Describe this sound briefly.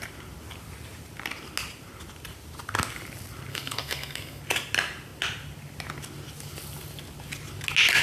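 Small plastic toys being handled and opened: irregular clicks and snaps of plastic lids and casings.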